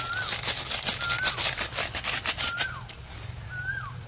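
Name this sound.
bird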